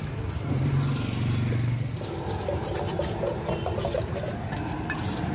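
Metal ladle scraping and knocking against a steel wok as a thin sauce is stirred, with quick clattering strokes through the second half. Under it runs a steady low engine-like rumble, strongest in the first half.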